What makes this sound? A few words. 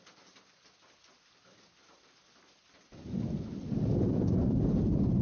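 cooking pot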